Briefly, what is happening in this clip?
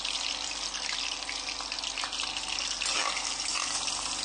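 Sliced onions sizzling in hot palm oil in a frying pan.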